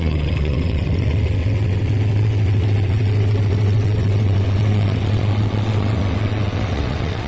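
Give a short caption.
SM42 diesel locomotive engine running hard under load as the train pulls away, a deep steady engine note.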